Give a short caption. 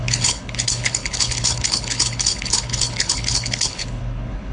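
Plastic toy mallet being handled and swung: a rapid, irregular run of light clicks and taps.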